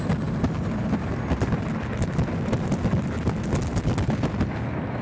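Building implosion heard from a distance: a rapid, crackling series of explosive demolition charges over a low rumble as the hotel tower collapses. The cracks thin out near the end.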